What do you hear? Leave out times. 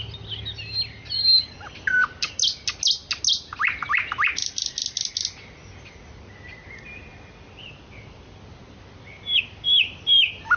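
Birds chirping.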